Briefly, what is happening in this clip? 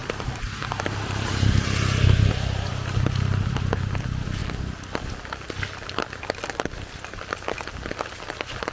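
Steady rain falling, with many irregular drops pattering on surfaces.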